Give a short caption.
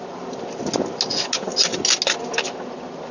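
Scissors cutting a cardboard template, a run of quick sharp snips in three bursts.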